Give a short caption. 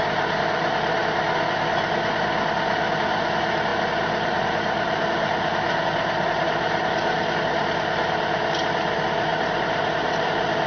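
Engine powering a Bobcat hydraulic wood splitter, running steadily at an even speed.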